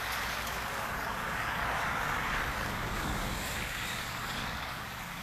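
Wind buffeting the microphone, a steady rushing with a low rumble that swells about halfway through and eases off near the end.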